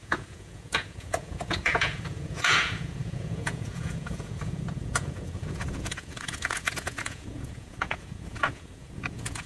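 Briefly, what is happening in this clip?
Light scattered clicks and taps of metal parts being handled and fitted, with three sharper clanks.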